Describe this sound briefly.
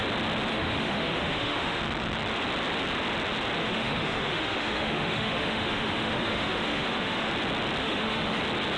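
Loud, steady rush of airflow and propeller noise on the microphone of a camera riding on a ParkZone T-28 Trojan RC model plane in flight, with a faint low hum from its electric motor that comes and goes.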